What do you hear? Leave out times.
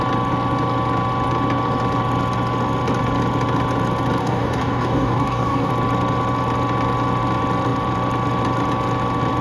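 Drill press running steadily, spinning a clock wheel's pivot held in a pin vise while a wooden stick is pressed against the pivot to polish it. The motor gives an even hum with a few constant tones.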